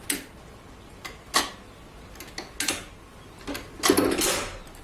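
Old iron tower-clock mechanism ticking: sharp paired ticks, a little more than a second apart, with a longer clank and a faint ringing tone about four seconds in.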